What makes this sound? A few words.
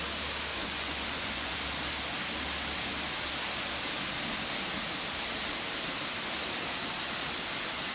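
waterfall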